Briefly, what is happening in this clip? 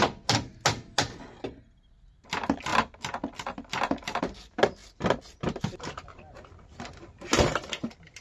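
Hand-tool work on the bare steel front frame of a crashed car.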